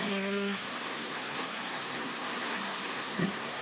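River water running through a concrete intake channel and gate, a steady even rush.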